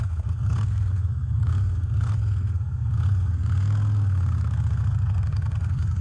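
Harley-Davidson V-twin motorcycle engine idling with a steady, low rumble.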